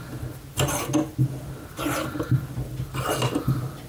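Sash clamp screw being wound back by hand, with a few scattered small metal clicks and scrapes, as it lets out the tension of an air rifle's compressed mainspring.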